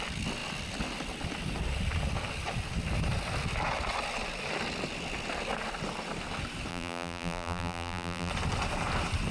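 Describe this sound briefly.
Mountain bike rolling downhill over wet grass and loose gravel: tyres crunching and the bike rattling over bumps, under a steady low rumble.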